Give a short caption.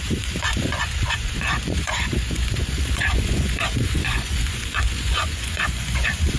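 Food frying in a pan: a hissing sizzle with irregular crackles and pops.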